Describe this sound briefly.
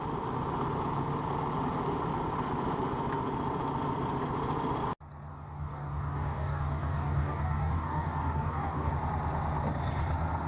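Ford 600 tractor's four-cylinder engine running steadily on its first run after sitting for 20 years.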